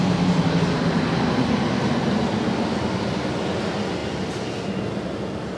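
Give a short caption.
Audience applause in a conference hall, slowly dying away.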